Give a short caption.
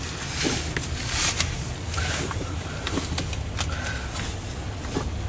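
Low steady rumble of a loaded coal train's hopper cars rolling past, heard from inside a car, with scattered sharp ticks over it.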